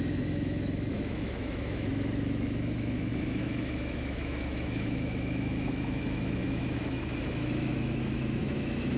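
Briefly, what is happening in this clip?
Triumph Scrambler 900's parallel-twin engine running steadily at cruising speed, with a low rumble mixed with wind and road rush heard from the bike.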